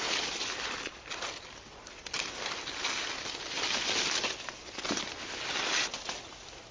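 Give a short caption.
Hand pruning shears cutting branches of a young cherry tree: a few sharp snips among the rustle of leaves and twigs being handled.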